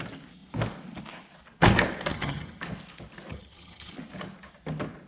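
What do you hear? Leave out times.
Large adjustable wrench knocking and clicking against a pipe fitting and valve as the fitting is tightened into the valve: a series of irregular taps and thunks.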